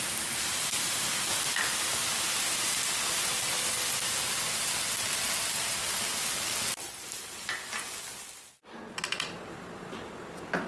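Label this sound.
frying food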